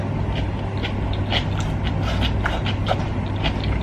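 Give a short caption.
Close-miked chewing of a mouthful of stir-fried rice cakes, a run of many small wet mouth clicks and smacks over a steady low hum.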